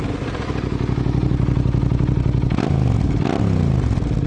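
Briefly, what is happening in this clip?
2003 Yamaha TDM 900's parallel-twin engine through a Race Guns aftermarket exhaust.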